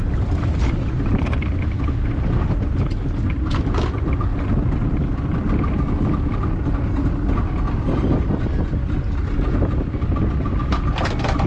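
Small fishing boat's motor running steadily under way, with a few short knocks from handling on deck.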